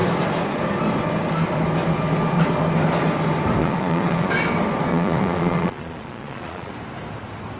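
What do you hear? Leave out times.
Electric motor of a construction material hoist running steadily as it lifts its cage.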